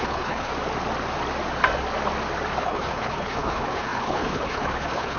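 Shallow creek running steadily, a constant rush of water, with one brief tick about one and a half seconds in.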